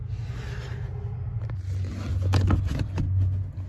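Scraping and rubbing as fog-light wiring is fed by hand through the firewall hole under the dashboard, the wire dragging against plastic trim and carpet. A few light knocks come in the second half, over a low steady rumble.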